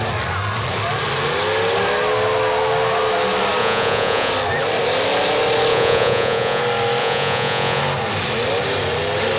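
Demolition derby cars' engines revving hard, rising and falling in pitch as the cars push against each other.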